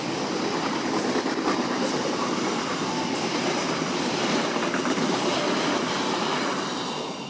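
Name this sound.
passenger train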